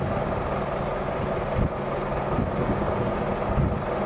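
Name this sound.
diesel engine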